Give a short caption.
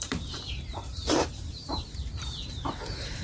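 Close-up eating sounds of chicken curry and rice eaten by hand: wet chewing and lip smacks, many short clicks with a few louder smacks.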